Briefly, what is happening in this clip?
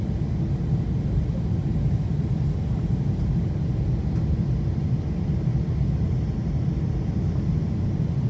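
Steady low rumble of a Boeing 747's engines and rushing air, heard inside the passenger cabin in flight.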